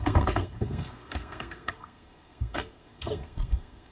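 A run of light, irregular clicks and taps with short gaps between them, like small objects or a handheld camera being handled.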